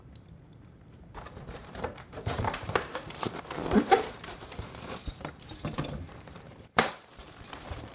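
Foil helium balloons crinkling and crackling as they are handled and squeezed while their necks are worked open, with one sharp, loud crack near the end.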